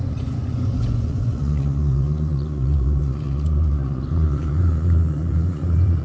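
Motorboat engine running with a steady low rumble, its pitch stepping up a little about four seconds in.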